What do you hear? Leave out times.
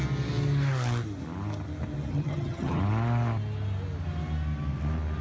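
Yamaha TMAX maxi-scooters' parallel-twin engines racing on a circuit.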